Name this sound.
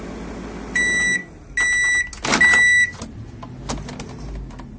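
microwave oven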